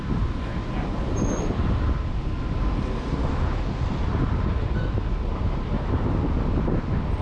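Wind rumbling on the microphone over steady street traffic noise, with a faint steady whine in the background.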